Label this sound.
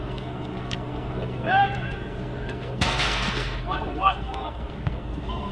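shouting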